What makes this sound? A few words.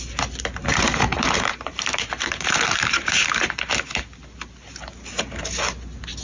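paper rustling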